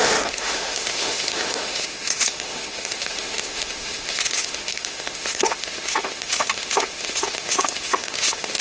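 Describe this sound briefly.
Knife slicing a cucumber held in the hand: an irregular run of faint, crisp cuts, with the rounds dropping into a metal bowl.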